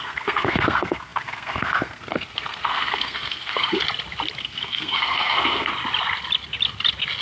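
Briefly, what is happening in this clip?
Water sloshing and splashing around a small boat.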